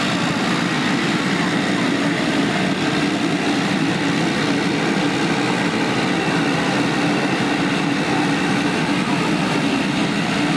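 Pilatus PC-12 single-engine turboprop running on the ground with its propeller turning slowly: a steady drone with a humming tone that comes through a little stronger near the end.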